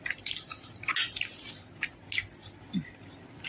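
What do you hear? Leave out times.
Someone faintly chewing a mouthful of shahi tukra, soft fried bread soaked in sweetened milk, with irregular wet mouth clicks and smacks.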